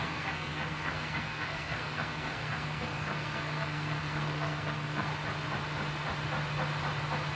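L&Y Class 23 0-6-0 saddle tank steam locomotive approaching while still out of sight, its faint exhaust beats slowly growing louder over a steady low hum.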